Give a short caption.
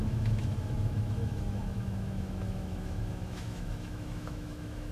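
Road and tyre noise heard inside the cabin of an XPeng G6 electric SUV moving slowly in traffic.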